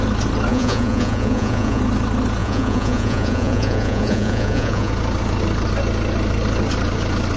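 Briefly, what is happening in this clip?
Hindustan 80 tractor's diesel engine running steadily, heard from the driver's seat as the tractor drives.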